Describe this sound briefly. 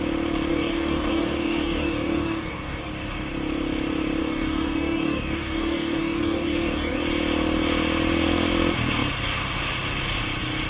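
A 230cc four-stroke single-cylinder trail bike engine running at a steady pace.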